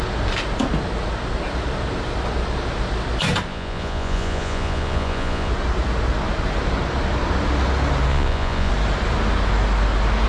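Steady rumble of city street traffic, including a bus, growing louder in the second half. A couple of light clicks and one sharp plastic clack about three seconds in come from the DC fast-charger connector being unlatched and handled.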